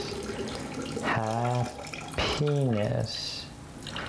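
Water running steadily from a bathroom tap into a sink.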